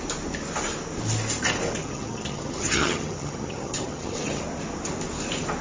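Watermelon slices being bitten and eaten, wet biting and slurping, with scattered clicks and knocks as slices and rinds are handled on the table.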